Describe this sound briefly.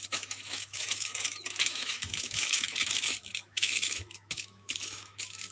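A sheet of aluminium foil crinkling and rustling as it is handled and smoothed flat by hand.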